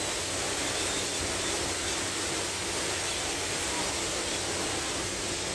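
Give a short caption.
Steady rush of a ferry's churning wake water and wind, with the ship's engine droning underneath. A few faint, short high calls from the gulls following the wake come through now and then.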